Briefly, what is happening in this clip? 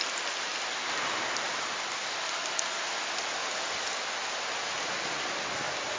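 Heavy rain mixed with hail falling steadily, an even hiss.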